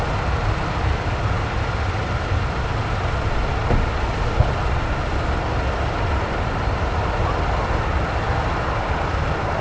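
Boeing 737-800's twin CFM56-7B turbofan engines running steadily at low taxi thrust as the airliner rolls and turns, heard from a distance as a continuous low rumble.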